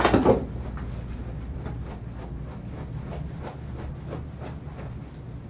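De-shedding tool raked through a dog's coat in short strokes, a faint repeated scratching. A brief loud rush of noise, under a second long, comes right at the start.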